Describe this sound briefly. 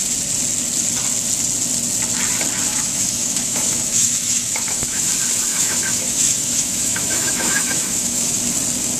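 Mushrooms, mixed vegetables and broccoli sizzling in garlic and oil in a stainless steel frying pan, a steady hiss with occasional light knocks and scrapes as they are tossed and stirred.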